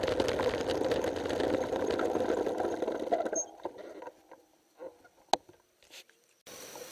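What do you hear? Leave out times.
Bicycle rolling along an asphalt road, heard from a camera on the bike: a steady rumble of tyre, rattle and wind noise with many small clicks.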